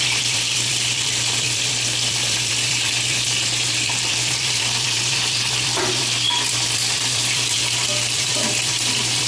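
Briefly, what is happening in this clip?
Breaded catfish pieces frying in hot grease in a cast iron skillet: a steady sizzle.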